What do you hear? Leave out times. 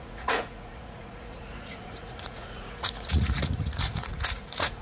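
Foil card packs and a cardboard hobby box being handled.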